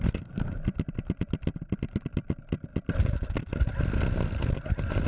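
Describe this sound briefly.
Onboard sound of a radio-controlled car driving fast over tarmac: a dense, rattling rumble of tyres and chassis vibration.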